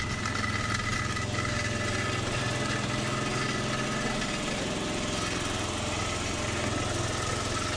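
Small engine of a ride-on garden tractor running steadily under load as it tows a burnt-out motorbike frame on a rope, the metal frame scraping along the tarmac path.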